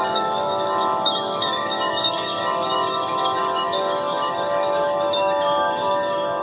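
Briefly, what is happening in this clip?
Four Koshi chimes, bamboo cylinders with tuned metal rods inside, tinkled by hand together: a dense shimmer of quick strikes over layered ringing tones.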